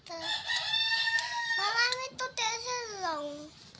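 A long high-pitched call: a short note, then a high note held for about a second and a half, then falling in pitch over the next two seconds.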